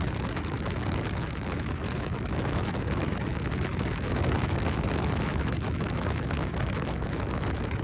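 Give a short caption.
Lexus IS350's 3.5-litre V6 running loud through aftermarket PPE headers and a custom exhaust with no mufflers.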